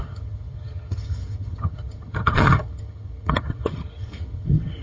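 Handling noise from a hand gripping the small camera mounted on a model train car: irregular clicks and knocks. There is a louder scraping rub about two and a half seconds in, and a dull knock near the end.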